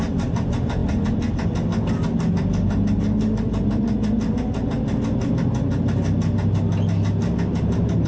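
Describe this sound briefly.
Diesel railcar engine running steadily as the train travels, heard from the driver's cab, its engine note shifting up and down.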